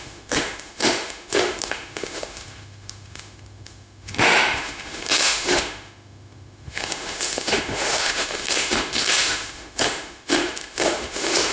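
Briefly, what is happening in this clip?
Hands squeezing, stretching and folding glossy slime mixed with small foam beads: sticky, wet clicks, pops and crackles in irregular bursts.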